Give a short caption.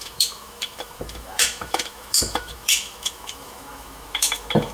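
Red-handled wire cutters snipping and clicking at the neck of a green glass bottle, cutting away leftover parts, with light clinks of metal against glass. The clicks come irregularly throughout.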